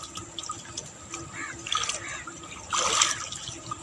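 Water splashing as a long pole is thrust down through chest-deep water into the mud, with one loud splash about three seconds in and lighter sloshing and trickling around it.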